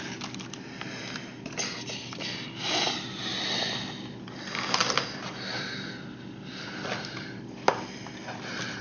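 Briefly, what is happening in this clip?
Paper scraps and cardboard boxes being handled on a table.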